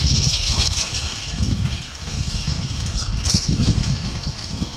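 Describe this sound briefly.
Toy train running on a circular track, giving an uneven low rumbling rattle.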